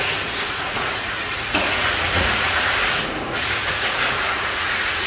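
Steady hiss of water spraying from a shower hose, splashing onto a dog's coat and a stainless steel bathing tub.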